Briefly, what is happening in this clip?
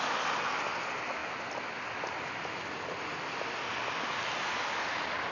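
Street traffic.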